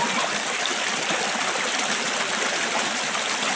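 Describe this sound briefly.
Shallow rocky river running over stones in small rapids: a steady, even rush of water.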